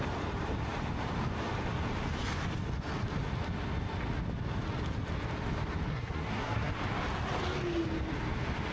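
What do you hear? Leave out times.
Road traffic noise.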